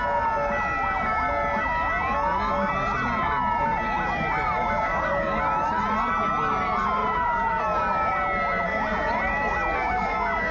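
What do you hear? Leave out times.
Several emergency-vehicle sirens wailing at once, their rising and falling pitches overlapping out of step, over a steady high tone.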